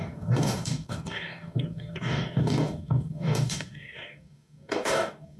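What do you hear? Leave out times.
A glass bottle being handled and dabbed with paint on a small sponge: about seven irregular thunks and taps.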